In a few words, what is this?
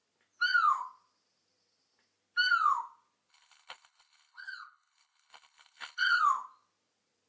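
parrot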